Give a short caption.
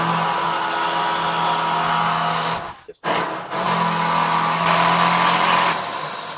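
Black & Decker jigsaw cutting across the grain of a 25 mm timber benchtop, fitted with a metal-cutting blade, the wrong type for wood.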